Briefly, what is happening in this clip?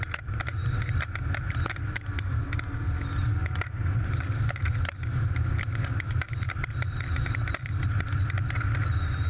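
Snowmobile engine running under way.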